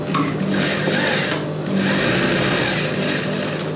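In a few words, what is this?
sewing machine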